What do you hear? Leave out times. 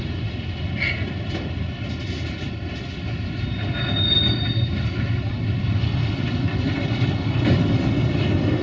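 Freight wagons of an intermodal train rolling past with a steady rumble.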